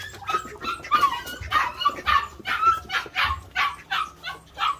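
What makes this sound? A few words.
animal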